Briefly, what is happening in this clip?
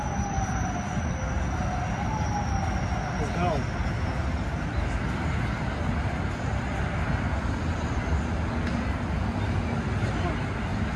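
Steady low rumble of road traffic from a nearby highway.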